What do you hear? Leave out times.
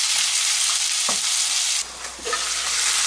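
Sliced onions sizzling in oil in a frying pan as they are stir-fried until they wilt, with a few sharp knocks of the spatula and wooden spoon against the pan.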